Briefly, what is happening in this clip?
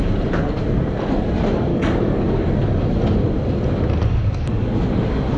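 Continuous low rumble of wheeled suitcases rolling and people walking along an airport jet bridge floor, with scattered clicks and knocks.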